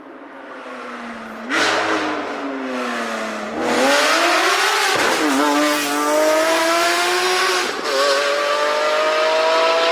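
Lamborghini Aventador SVJ's naturally aspirated V12, fitted with a Novitec exhaust system, accelerating hard. The pitch climbs steadily and drops suddenly at several quick upshifts, then climbs again. It gets much louder about one and a half and three and a half seconds in as the car comes past.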